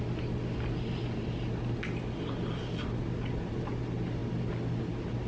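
A man chewing food with his mouth closed: a few faint, wet mouth clicks over a steady low hum.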